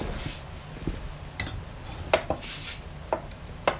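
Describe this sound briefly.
Steel chisel and hand tools worked against a seized pin in a backhoe's hydraulic foot.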